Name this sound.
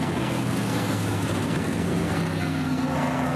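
race car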